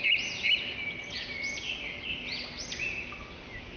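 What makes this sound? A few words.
birds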